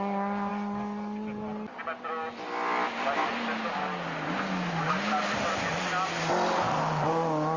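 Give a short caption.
Competition car engines driven hard at full throttle.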